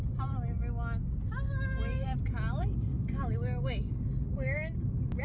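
Steady low rumble of a car's engine and road noise heard from inside the cabin while driving. Over it, a woman's voice comes in long, drawn-out, wavering notes without clear words.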